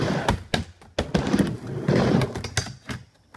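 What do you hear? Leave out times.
Skateboard wheels rolling on a plywood mini ramp: a hollow rumble that swells with each pass across the flat and dies away for a moment at the top of each wall, about four passes, with sharp knocks of the board on the wood.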